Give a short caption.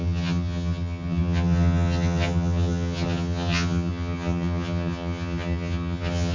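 VW T4 2.5 TDI five-cylinder diesel running steadily, heard from inside the cab.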